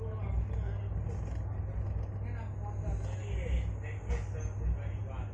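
Low, steady rumble of a slowly moving vehicle, with voices of people talking around it.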